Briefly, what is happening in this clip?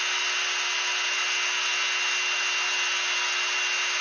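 Proxxon MF 70 mini milling machine (CNC-converted) with its spindle running at high speed as a small end mill cuts aluminium: a steady, high-pitched whine with a hiss over it.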